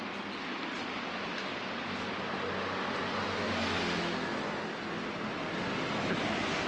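Street traffic of passing motor scooters and cars, a steady noise that swells a little around the middle, with a few brief sharp sounds near the end.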